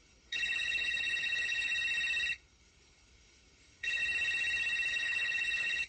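Telephone ringing with an incoming call: two rings of about two seconds each, a fast high trill, with a pause of about a second and a half between them.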